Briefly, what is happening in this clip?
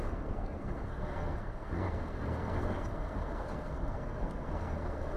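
Hero XPulse 200 4V's single-cylinder engine running as the motorcycle is ridden over a rough, bumpy track, its note swelling and easing, with a steady rush of noise over it.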